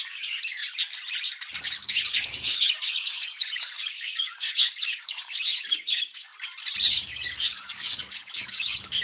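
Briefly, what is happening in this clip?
Budgerigars chattering and squawking, many birds at once, in a continuous dense chatter of high chirps.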